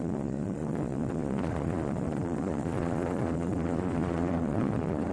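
Loud, steady wind buffeting the phone's microphone on a moving motorcycle, with the motorcycle running and its tyres on the concrete road underneath.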